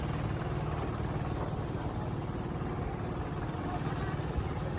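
Hand tractor's engine running steadily as it pulls a loaded trailer along a dirt track.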